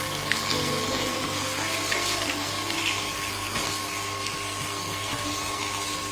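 Marinated chicken pieces sizzling as they shallow-fry in hot oil in a non-stick pan, a constant fine crackle, over a steady mechanical hum.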